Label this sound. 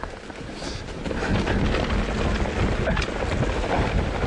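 mountain bike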